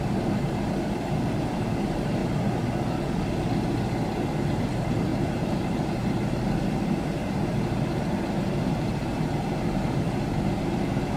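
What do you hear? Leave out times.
Steady low rumble of distant traffic.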